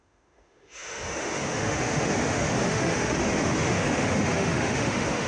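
A wave breaking and washing up a gravel beach: a rush of surf that swells up suddenly about half a second in, holds, then fades near the end.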